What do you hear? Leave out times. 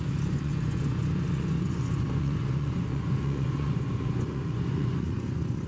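Cazador golf cart's engine running at a steady speed while driving, a low steady hum with a hiss of wind and road noise over it.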